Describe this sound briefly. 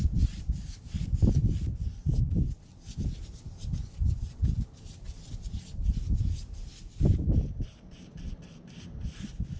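Foam brush spreading wet oil-based polyurethane across a bare wood tabletop.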